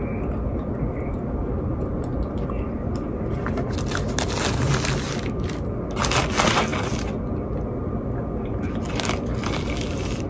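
Close crunching and crinkling as crispy fried chicken and its paper wrapper are handled, in several short bouts, the loudest about six seconds in, with quiet chewing between.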